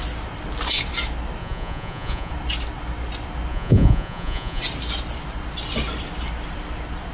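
Mostly near silence: faint swishes and light clicks of a household clothes iron being slid and pressed over a t-shirt on a table, with one sharp low thump just before four seconds in.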